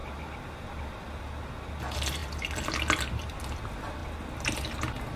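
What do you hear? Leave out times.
Milk poured from a glass cup onto a whole cabbage in a pot.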